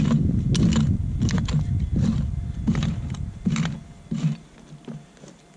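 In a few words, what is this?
pick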